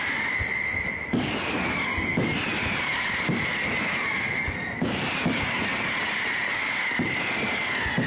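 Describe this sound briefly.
Aerial fireworks going off continuously: a steady, high, wavering whistle from many whistling effects at once, under a run of bangs and crackles.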